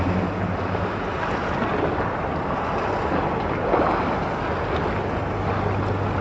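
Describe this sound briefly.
Low drone of a large ship's engine across the water, over steady wind and lapping waves.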